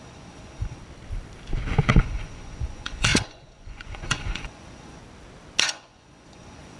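Shotgun fired several times in quick succession at doves, with sharp reports roughly a second apart; the last one comes nearly six seconds in.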